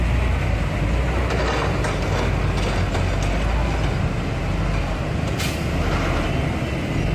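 Heavy diesel engine of a loaded dump truck running at low speed as it moves over soft earth, a steady low rumble. A few light clanks come about one and a half seconds in, and a single sharp knock about three-quarters of the way through.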